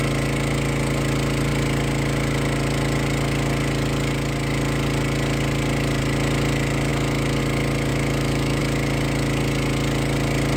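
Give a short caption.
A pump running steadily to drive a venturi sand pump for a water bore: a constant motor hum over a steady hiss of rushing water.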